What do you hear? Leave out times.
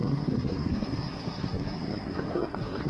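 Wind buffeting a camcorder's built-in microphone high up on an exposed chimney, an irregular low rumble.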